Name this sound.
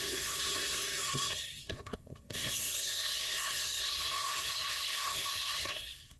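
electric screwdriver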